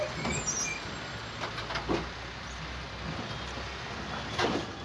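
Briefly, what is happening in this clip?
Alexandria tram cars rolling past on street tracks: a steady rumble of wheels on rail.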